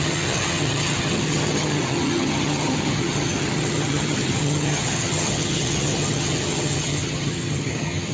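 Steady low outdoor rumble with no distinct events, the kind of continuous background noise that distant traffic makes.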